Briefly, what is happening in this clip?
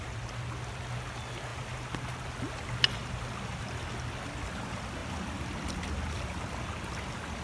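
Shallow rocky creek running over stones, a steady rush of water.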